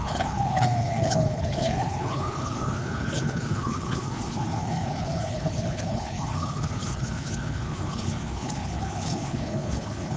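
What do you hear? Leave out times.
A wailing siren.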